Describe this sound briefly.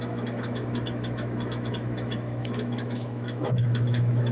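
Magic Queen Evoluzione 9 SX top-load washing machine running its spin cycle with the tub empty.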